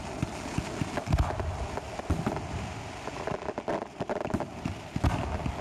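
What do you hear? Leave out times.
Fireworks going off: a dense, continuous run of crackles and pops.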